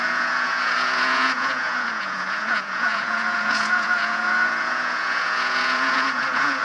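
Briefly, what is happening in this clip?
Abarth Punto S2000 rally car's two-litre naturally aspirated four-cylinder engine driven hard, heard from inside the cabin.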